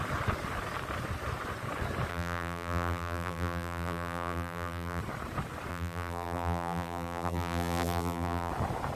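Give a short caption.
Steady wind rush and buffeting on the microphone of a moving motorcycle, with road noise underneath.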